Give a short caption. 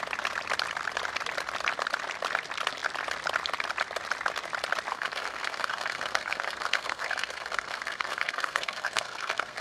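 Crowd applauding steadily: many hands clapping in a dense patter.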